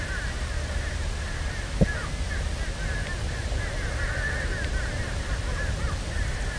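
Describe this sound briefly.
Muffled underwater sound picked up by a submerged camera.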